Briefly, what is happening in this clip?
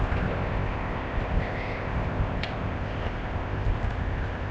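Steady low rumble of outdoor street background noise, with a few faint ticks.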